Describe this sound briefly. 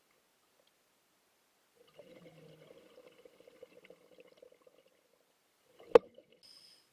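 A scuba diver breathing through a regulator underwater: a long bubbling exhale, a hissing inhale.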